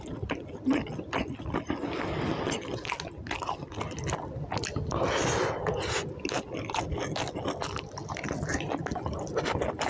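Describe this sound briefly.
Close-miked wet chewing and lip smacking of curry-soaked rice and chicken eaten by hand, with many short clicks.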